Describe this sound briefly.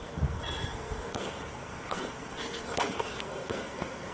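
Basketball dribbled on an outdoor asphalt court.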